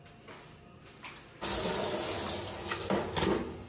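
Water running from a hand shower into a plastic basin, starting suddenly about one and a half seconds in, with two knocks near the end.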